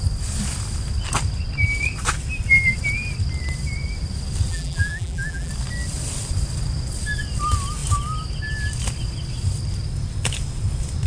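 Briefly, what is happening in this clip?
Outdoor garden ambience: a steady high-pitched insect drone.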